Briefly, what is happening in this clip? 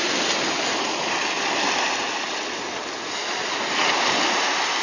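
Sea surf breaking and washing over a pebble shingle beach.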